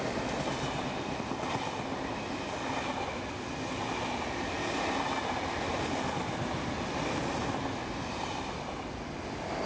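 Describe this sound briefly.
A fast push-pull KTT through train, led by a Lok 2000 electric locomotive hauling double-deck coaches, running past at speed with a continuous rush of wheels on rail.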